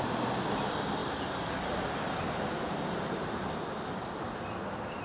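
Chef's knife slicing through a rotisserie chicken's crisp roasted skin and meat on a wooden cutting board, over a steady low background rumble.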